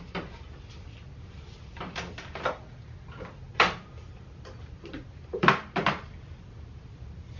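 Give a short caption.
Plastic cleaning bottles and spray bottles being set down and shuffled on a chrome wire shelf: a string of irregular knocks and clacks.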